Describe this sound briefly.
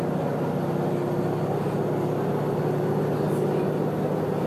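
Mercedes-Benz O405GN2 articulated bus heard from on board while driving.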